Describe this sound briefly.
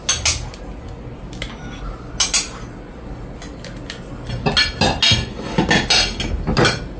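A metal serving spoon clinking and knocking against a steel pot and plates as rice is served.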